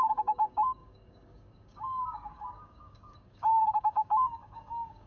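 Zebra dove (perkutut), a silver colour variety, cooing in three phrases. Each phrase is a quick run of short clipped notes, and the first and last phrases are the loudest.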